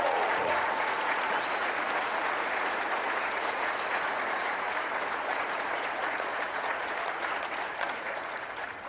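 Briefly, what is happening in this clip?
An audience applauding steadily.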